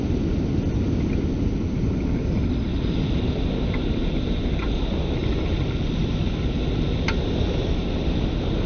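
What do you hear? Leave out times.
Dragonfly ultralight's engine and pusher propeller running steadily in flight, under heavy wind rush on the wing-mounted microphone.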